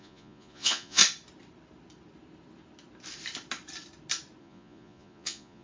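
A carbine's action being worked by hand to reset the trigger for the next dry-fire repetition. Two sharp metallic clacks come about half a second in, then a run of smaller clicks and rattles and two more single clicks.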